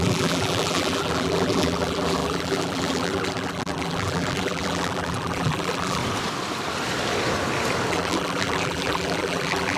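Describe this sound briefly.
A steady rushing noise of strong wind and choppy water splashing, with small gusts now and then.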